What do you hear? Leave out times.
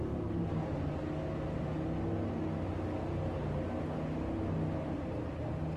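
Zamboni ice resurfacer running steadily, with a steady low mechanical hum.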